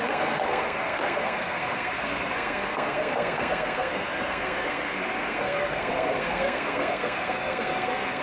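Distant voices calling out, with no clear words, over a steady background noise.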